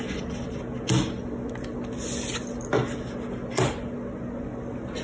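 Three sharp, short taps over quiet room tone, about a second in, about three seconds in and just before four seconds; the first is the loudest.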